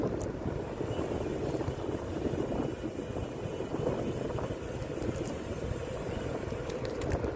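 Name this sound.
bicycle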